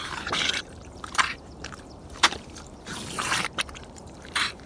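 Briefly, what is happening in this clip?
Baffin rubber boots stepping slowly in wet, sticky mud: irregular short wet pops and squelches as each boot sinks and pulls free.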